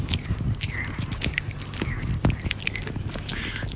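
Chihuahua gnawing a hard striped chew stick: irregular wet clicks and crunches of teeth on the chew, with one sharper click a little over a second in.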